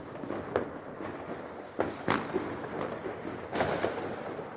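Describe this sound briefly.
New Year's Eve fireworks and firecrackers going off.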